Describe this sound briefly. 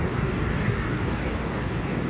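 Steady low rumble of vehicle engines and road traffic, with no distinct events.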